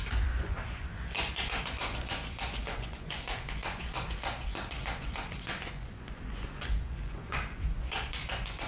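A deck of tarot cards being shuffled by hand: a faint run of light card clicks and flicks, several a second, coming thicker near the end.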